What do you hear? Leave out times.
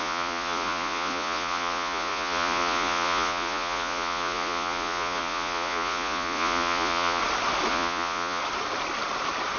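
Shallow, low-running creek flowing over rocks.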